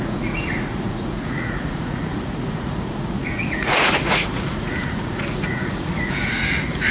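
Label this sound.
birds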